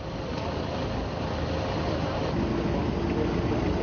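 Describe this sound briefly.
Vehicle engines running steadily, with people talking in a crowd around them.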